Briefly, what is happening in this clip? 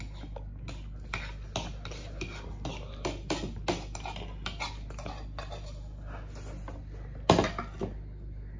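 A fork and a spoon clinking and scraping against plates during a meal, in scattered runs of short clicks, with one louder knock late on.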